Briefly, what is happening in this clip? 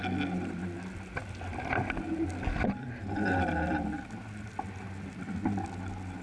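Underwater sound heard through a submerged camera housing: a steady low hum with wavering, creaking tones that come and go. There are scattered sharp clicks and knocks.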